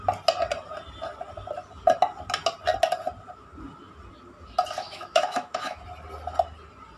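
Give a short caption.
A metal spoon scraping and tapping inside a tin can, clinking against the can and the bowl rim as the thick contents are emptied into a stainless-steel bowl. The clinks come in short clusters with a metallic ring.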